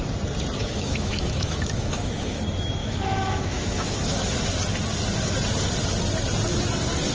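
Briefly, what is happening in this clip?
Water running and splashing steadily.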